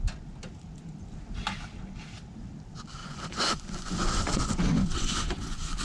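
Handling noise from a chainsaw being worked in a utility vehicle's cargo bed: scattered light clicks and knocks, with a louder stretch of scraping and rustling from about three and a half to five seconds in. The saw's engine is not running.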